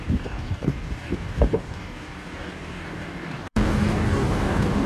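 Vehicle engine sounds in the open, with a few brief knocks in the first two seconds. About three and a half seconds in the sound breaks off abruptly, then a louder steady engine hum with wind on the microphone.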